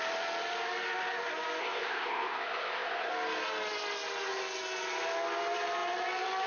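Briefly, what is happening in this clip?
Several open-wheel racing cars' engines at high revs, overlapping as the cars pass through a corner. Their pitches rise and fall with gear changes and as each car goes by.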